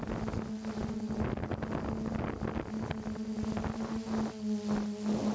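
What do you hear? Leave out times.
FPV drone's electric motors and propellers humming steadily as heard from its onboard camera.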